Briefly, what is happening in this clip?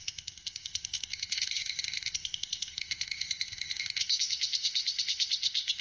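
Lovebird ngekek: a long, very fast chattering trill with a few brief dips.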